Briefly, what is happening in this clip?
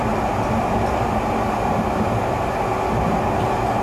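Tobu Noda Line electric train running at speed, heard from inside the carriage: a steady rumble of wheels and running gear.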